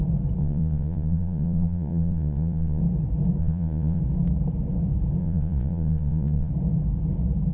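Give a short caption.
Wind buffeting a bike-mounted action camera's microphone, mixed with tyre and road noise from a road bike, as a steady low noise.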